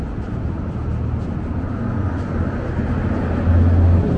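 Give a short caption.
Road traffic.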